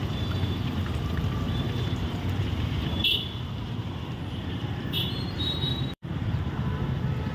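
Steady low rumble of roadside traffic, with a brief sharp sound about two and a half seconds in.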